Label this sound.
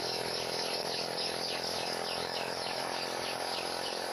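animal call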